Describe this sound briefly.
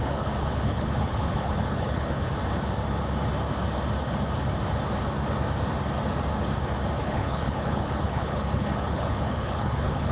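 Helicopter in flight, heard from inside the cabin: the steady drone of the turbine engine and rotor, with a low hum of several steady tones under a wide hiss.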